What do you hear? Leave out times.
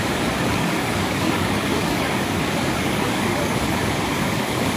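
Small mountain stream rushing over rocks, a steady, even rush of water.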